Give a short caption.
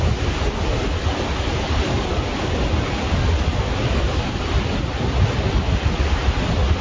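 Ocean surf washing steadily, with wind buffeting the microphone.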